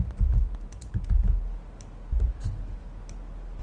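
Computer keyboard being typed on: an irregular scattering of faint key clicks with soft low thuds, thinning out in the last second.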